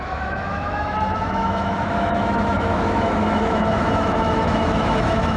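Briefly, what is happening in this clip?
EWS Class 66 diesel locomotive passing close by under power.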